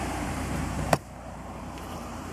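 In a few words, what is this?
car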